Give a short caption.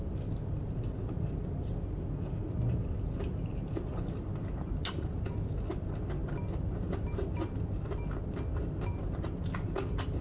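Close-up chewing of fried rice eaten by hand.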